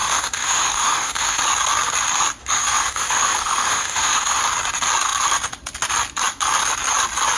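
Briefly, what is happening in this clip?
A few scattered clicks and clinks.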